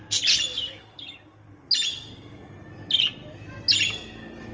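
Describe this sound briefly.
Budgerigars calling: a string of about fifteen short, sharp, high chirps at uneven intervals.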